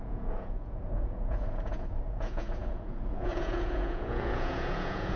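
Jaguar F-Type R's supercharged V8 heard from inside the cabin on the move, with a few short exhaust crackles in the first half. Past the middle the exhaust noise swells into a louder rush, echoing off the walls of an underpass.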